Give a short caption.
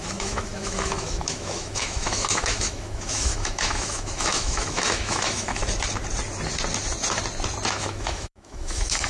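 A sheet of A4 colour paper being folded and creased by hand: irregular rustling with crisp crackling clicks.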